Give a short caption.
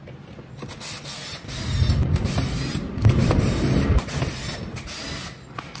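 Clicks, scrapes and rattles of hard plastic and metal parts as a treadmill's bottom cover and screws are handled.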